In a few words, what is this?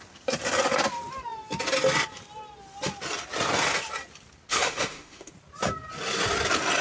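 hoe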